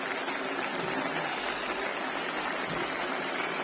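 Pork humba braising liquid simmering in an open wok over a low gas flame: a soft, steady bubbling.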